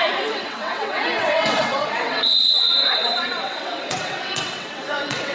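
Referee's whistle blown once, a steady shrill tone lasting about a second and a half, starting about two and a half seconds in: the signal for the server to serve. A few thuds of a volleyball bounced on the gym floor follow, over the voices of people in the gym.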